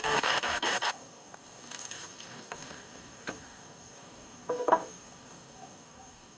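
A spirit box sweeping through radio stations, giving rapid, evenly chopped bursts of static that cut off abruptly about a second in as it is switched off. After that come faint clicks and rustles, a short pitched squeak about four and a half seconds in, and a faint steady high whine.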